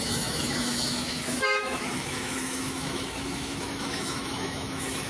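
High-pressure washer jet spraying water steadily onto the rear of a truck's box body, a continuous hiss with a steady hum underneath. Just under two seconds in, a vehicle horn gives one short toot.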